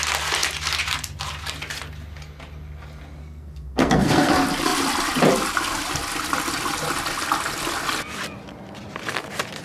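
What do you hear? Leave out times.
Toilet cistern flushed by its push button.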